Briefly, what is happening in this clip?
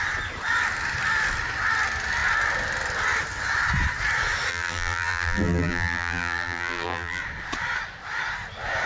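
A flock of crows cawing continuously, many calls overlapping.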